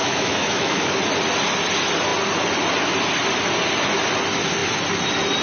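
High-pressure washer jet spraying water onto a motorcycle, a loud, steady hiss of water that does not let up.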